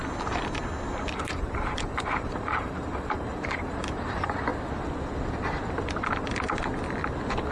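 Irregular small clicks and taps of a cable and its plastic split-loom tubing being handled and fitted onto a truck battery terminal, two sharper clicks standing out, over a steady low background noise.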